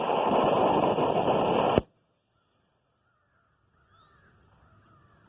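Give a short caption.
Estes E12-4 model rocket motor static firing in a vise.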